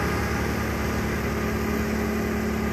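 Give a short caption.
Vermeer brush chipper's engine running steadily at a constant speed.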